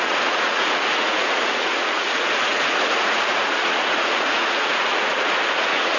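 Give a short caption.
Small sea waves washing in over a rocky, stone-strewn shore.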